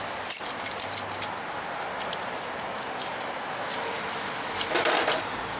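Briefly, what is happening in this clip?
Light metallic clicks and clinks as a new brake line and its fittings are handled and worked into position.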